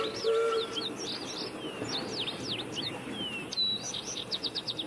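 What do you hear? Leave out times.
Birds chirping over the steady running noise of a train: fast repeated trills, short falling whistles and quick chirps.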